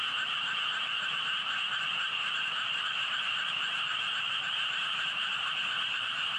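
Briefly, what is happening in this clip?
A chorus of many frogs calling at once from a pond: a dense, unbroken, fairly loud wall of calls with a high, steady pitch.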